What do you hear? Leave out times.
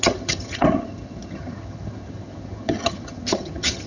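A large kitchen knife chopping diced mango finely on a wooden cutting board.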